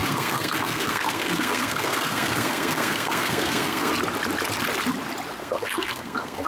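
Shallow water sloshing and splashing against a muddy bank as dolphins surge ashore to strand-feed, driving fish out of the water.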